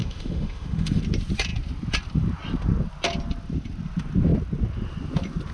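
Wind buffeting the microphone as an uneven low rumble, with a few sharp clicks and taps scattered through it.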